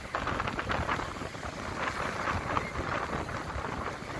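Sea surf breaking and washing up a sandy beach: a continuous, surging rush of waves.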